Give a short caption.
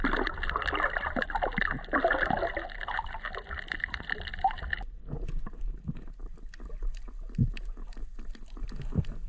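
Sea water heard underwater.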